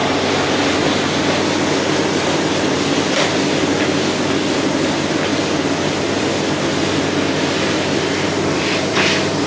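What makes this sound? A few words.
machine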